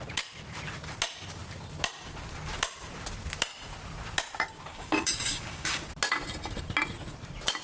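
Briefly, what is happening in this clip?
Hand hammer blows on red-hot car-axle steel on an anvil, forging an axe head.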